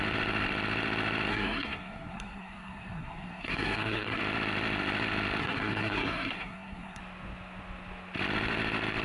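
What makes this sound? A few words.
brush cutter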